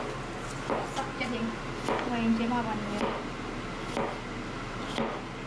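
Kitchen knife slicing a cucumber on a plastic cutting board: six sharp chops about a second apart.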